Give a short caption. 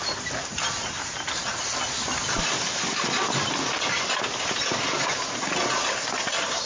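Horse-drawn side-delivery hay rake running through dry hay.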